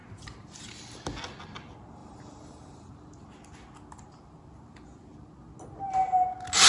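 Cordless drill-driver briefly spins up with a short whine near the end, then drives a stubby screw through a metal drawer bracket into a drawer front, which is the loudest sound. Before that there is only quiet handling with one light knock.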